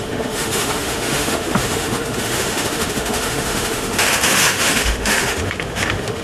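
Steady hiss of camping gas burners under a boiling pot, with a plastic bag crinkling about three and a half seconds in as its contents are tipped into the pot of stew.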